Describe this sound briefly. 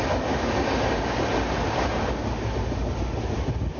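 Gondwana Express passenger coaches running along the track: a loud steady rumble with irregular clacks of the wheels over rail joints.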